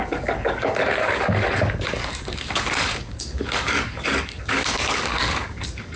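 Small plastic snack packet crinkling and crackling as it is torn open and handled, in quick irregular clicks and rustles.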